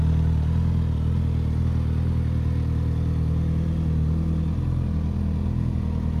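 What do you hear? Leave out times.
Suzuki GSX-S1000's inline-four engine idling steadily.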